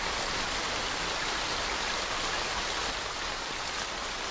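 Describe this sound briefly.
Steady rain falling into standing water on a road and on the surrounding leaves, with scattered individual drop splashes.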